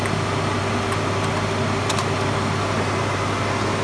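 Steady hum and fan noise from running computer and radio lab equipment, with a few faint light clicks.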